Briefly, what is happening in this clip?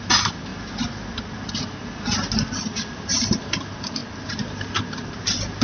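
Scattered, irregular clicks and taps of a computer mouse and keyboard being worked, faint, over a low steady hum.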